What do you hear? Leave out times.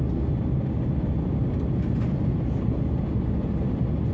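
Steady low rumble of engine and airflow noise inside the cabin of an Airbus A319 airliner on its descent, heard from a window seat beside the engine.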